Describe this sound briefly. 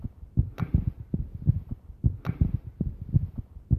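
A low, throbbing beat of quick repeated bass thumps.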